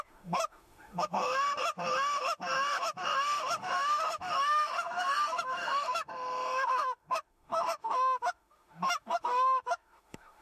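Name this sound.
goose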